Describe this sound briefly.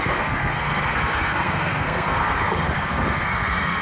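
Airbus A320 jet engines running at taxi power as the airliner rolls along the ground, a steady whine and rush.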